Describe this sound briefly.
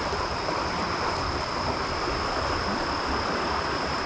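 River water flowing steadily over a shallow trout-stream run, a continuous even rush.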